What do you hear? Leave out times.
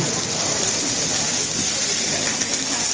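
Thick beef steaks sizzling on a hot ridged griddle pan: a steady, even hiss of fat and juices frying.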